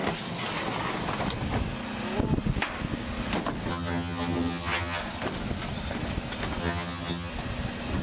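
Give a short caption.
Rear-loading garbage truck at work: engine and hydraulic packer running while household trash bags are crunched and compacted in the hopper.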